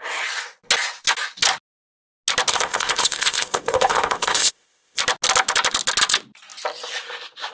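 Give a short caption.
Small magnetic balls clicking and snapping together: single sharp clicks.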